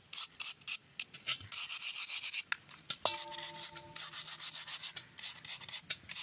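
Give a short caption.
A stiff plastic brush scrubbing the wet wire mesh of an LML Vespa scooter's air filter in a metal pan of cleaning fluid, in runs of quick back-and-forth strokes with short pauses.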